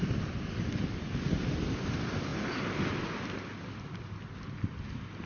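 Wind buffeting the camera microphone as a rough low rumble, over a steady rushing hiss that swells around the middle.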